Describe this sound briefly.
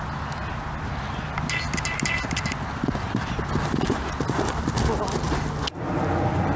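A Welsh cross pony's hooves cantering on grass. The hoof beats come in several short runs of quick thuds.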